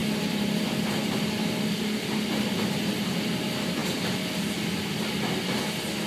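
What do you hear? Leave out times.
Hakone Tozan Railway electric train running through a tunnel, heard from inside the car behind the driver's cab: a steady rumble with a constant low hum.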